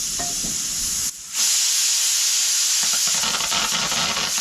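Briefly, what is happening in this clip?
A loud, steady hiss in two stretches.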